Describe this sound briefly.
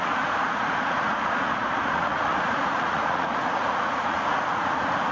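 Steady rushing noise of highway traffic.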